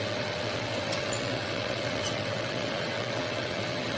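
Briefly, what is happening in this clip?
Rockwell Delta surface grinder's spindle motor running at a steady pitch, a constant hum with a steady tone over it, its grinding wheel spinning free while it is fed down toward the diamond dresser for truing, not yet touching.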